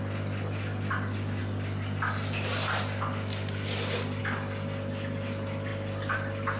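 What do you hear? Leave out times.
Aquarium water trickling, with a few short splashes, over a steady low hum from the running equipment.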